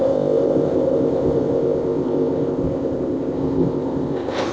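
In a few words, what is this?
ambient drone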